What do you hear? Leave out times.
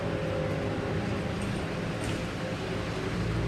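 Scania N230UD double-decker bus running on the road, heard from inside the upper deck: low engine hum with road noise.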